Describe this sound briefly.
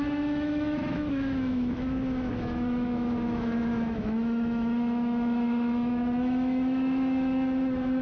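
Legends race car's Yamaha four-cylinder motorcycle engine heard from inside the car at racing speed.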